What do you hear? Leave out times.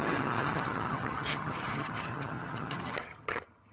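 Skateboard rolling on asphalt, its wheels making a steady gritty rumble.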